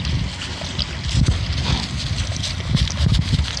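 A few soft, low thumps over a faint outdoor background, the first about one and a half seconds in and two more close together near the end.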